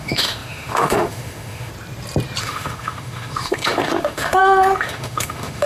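Small handling sounds of a carton of chicken broth being opened: faint clicks and rustles, with one sharper click about two and a half seconds in and a brief steady tone about four and a half seconds in.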